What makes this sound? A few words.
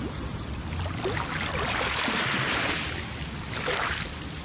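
kayak paddle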